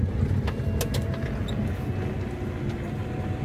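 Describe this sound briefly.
Car driving along a road, heard from inside the cabin as a steady low engine and road rumble.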